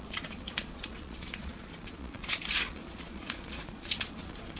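Crinkling of a small Kex Choklad chocolate wafer bar's wrapper as it is opened by hand: scattered crackles, with louder crinkles about halfway through and again near the end.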